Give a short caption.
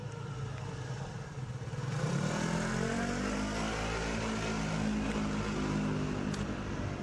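A motor vehicle's engine running low and steady.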